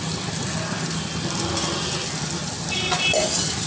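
Onion-tomato masala sizzling softly in a kadhai as boiled potatoes, peas and cauliflower are tipped in from a steel bowl. A brief metallic clink comes a little after three seconds in.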